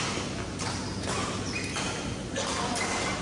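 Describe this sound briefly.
Badminton rally.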